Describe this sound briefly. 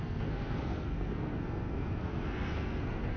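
Steady outdoor street noise: motor traffic passing with a heavy low rumble.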